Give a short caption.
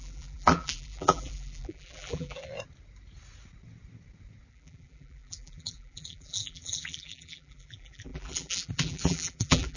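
Garlic and lemongrass sizzling in hot chicken oil in a saucepan while being stirred.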